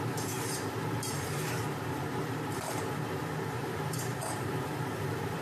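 Two metal forks scraping and clinking against the side of a cooking pot as stir-fried noodles are tossed: several short, separate scrapes, over a steady low hum.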